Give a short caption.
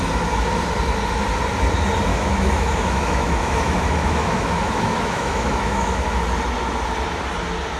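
South Western Railway Class 444 Desiro electric multiple unit passing through the station.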